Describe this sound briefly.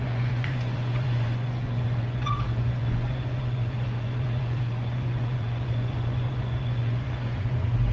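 Steady low hum of room background noise, with one or two faint clicks.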